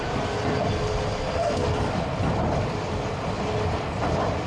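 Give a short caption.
Tobu 50000-series electric commuter train running between stations, heard from inside the passenger car. A steady low rumble of wheels on track.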